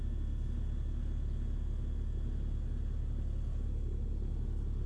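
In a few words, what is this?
air conditioner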